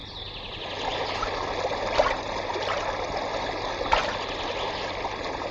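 Shallow stream running over rocks, with a few brief splashes as bare feet step through the water.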